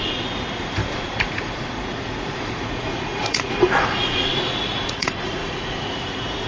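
Computer mouse clicking: two sharp clicks about a second and a half apart, with a couple of fainter clicks earlier, over steady low room hum.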